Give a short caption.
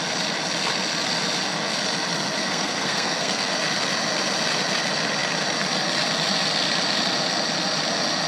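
MAPP gas torch burning with a steady rushing hiss, its flame held on a padlock to melt out its zinc insides.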